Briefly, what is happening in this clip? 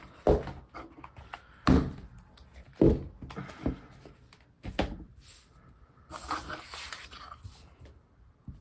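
Handling of a disc-bound paper planner and sticker book on a wooden desk.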